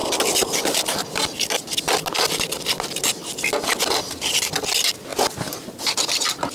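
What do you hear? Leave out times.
Steel pointing trowel scraping mortar off a hawk and pressing it into the joints of an old brick wall: irregular short scrapes and clicks of metal on mortar and brick.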